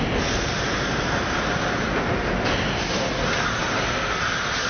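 Vintage 1930s R1–R9 subway cars running through an underground station: a loud, steady rumble of wheels on rail with high hiss, and a thin steady squeal entering about three and a half seconds in.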